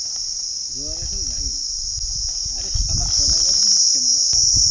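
A steady, shrill, high-pitched chorus of ঝিঁঝিঁ insects, unbroken throughout, over a low rumble that grows from about three seconds in.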